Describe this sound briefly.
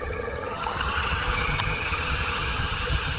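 Steady rushing of a waterfall pouring into a river pool.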